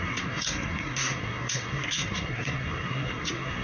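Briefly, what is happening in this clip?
Mouth and finger sounds of someone eating prawns by hand: a string of short clicks and smacks from chewing, lip smacking and finger-sucking, over a steady low hum.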